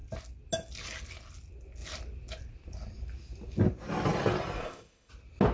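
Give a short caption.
A fork stirring and scraping a wet shredded-zucchini mixture in a glass mixing bowl.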